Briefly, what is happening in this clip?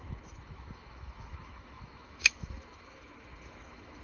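A steady high-pitched chorus of insects, with about six sharp, separate metallic clicks from a Spartan Harsey folding knife as its Damascus blade is snapped open and closed.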